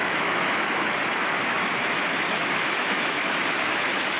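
Creek water rushing steadily over rocks in small cascades.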